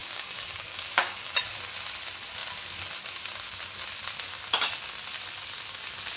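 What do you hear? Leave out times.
Boiled black chickpeas (kala chana) sizzling in hot ghee and fried spices in a kadhai as they are spooned in from a ceramic bowl. Four sharp clicks of the spoon against the bowl and pan sound over the steady hiss.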